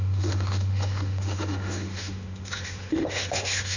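Soft rubbing and scraping as a pine board's freshly routed tongue is cleaned up by hand with sandpaper, with a couple of light knocks of the wood being handled near the end. A steady low hum runs underneath, slowly fading.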